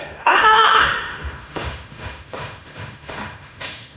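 A woman's short exclamation, then footsteps walking away: about six steps, roughly two or three a second, growing fainter.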